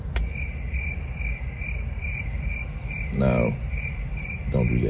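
Cricket chirping: a steady high pulsing trill, about four pulses a second, over a low hum.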